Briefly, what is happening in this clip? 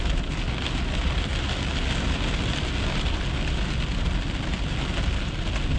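Heavy rain hitting a car's windshield and roof while driving, mixed with tyre noise on the wet road, as a steady loud hiss.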